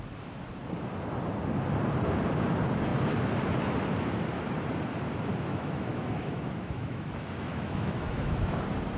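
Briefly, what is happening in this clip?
Wind gusting over the microphone in swelling, fading rushes.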